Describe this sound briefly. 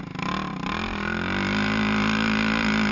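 Yamaha YFZ450 quad's single-cylinder four-stroke engine running under load, its revs rising and falling with the throttle.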